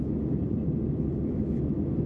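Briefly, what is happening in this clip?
Airbus A320 cabin noise during the climb: the engines and the airflow over the fuselage make a deep, even rumble heard inside the cabin, steady throughout with no change in pitch.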